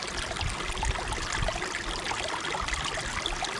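A shallow stream running over rocks, a steady water sound.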